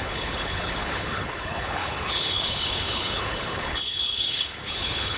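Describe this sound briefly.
Urban road traffic over a steady low rumble, with vehicle horns tooting again and again in short bursts.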